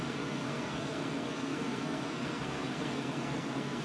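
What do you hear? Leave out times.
Steady whirring hum and hiss of a computer's cooling fans running hard under the load of a CPU render, unchanging throughout.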